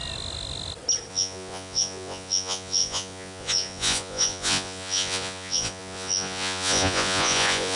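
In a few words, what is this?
bird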